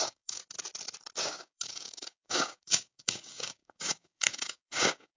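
Scissors snipping through folded paper along a drawn outline, a quick, uneven run of short cuts, about three or four a second.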